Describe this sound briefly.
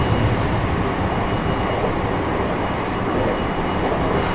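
Running sound inside a JR West 223 series 5000 electric train with Mitsubishi IGBT inverters, moving at speed: steady rolling and wheel-on-rail noise with a steady high tone.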